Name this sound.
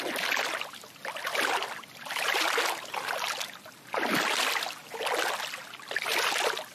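water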